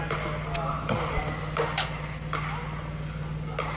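A basketball bouncing on an indoor gym court: about six sharp, irregularly spaced bounces with a short echo. A brief high squeak comes about two and a half seconds in.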